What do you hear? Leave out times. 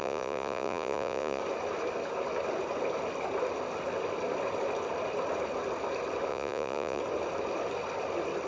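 Steady muffled rush of pond water heard through a phone recording underwater.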